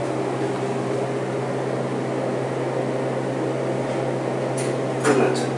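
Steady low mechanical hum inside a hydraulic elevator cab, with a clunk about five seconds in.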